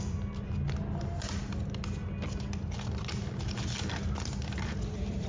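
Hands handling a small plastic USB-C power adapter and its packaging: faint rustling with a few sharp clicks, over a steady low hum.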